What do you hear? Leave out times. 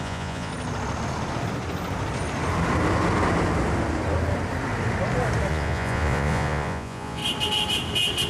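City street traffic.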